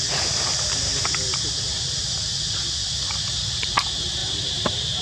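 Steady high-pitched chorus of forest insects, with two sharp clicks, one about four seconds in and a fainter one just under a second later.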